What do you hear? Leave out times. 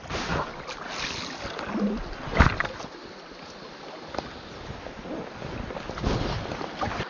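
River current rushing over a shallow riffle.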